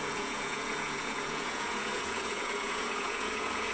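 PM-728VT milling machine spindle running and speeding up from about 2300 RPM as the speed-control voltage is raised, a steady hum of several tones that gets slightly louder.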